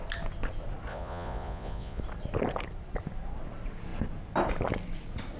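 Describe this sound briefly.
Close-miked mouth sounds of a person eating with her fingers: wet chewing and small clicks.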